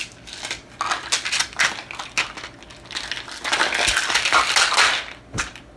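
Plastic pill and vitamin bottles handled and set down on a surface: a run of rattles, clicks and knocks, busiest about three and a half to four and a half seconds in, ending with a single sharp knock.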